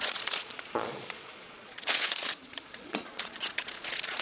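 Irregular crinkling, scraping and clicking from food being handled and cooked at a hotteok stall, with a louder burst about two seconds in.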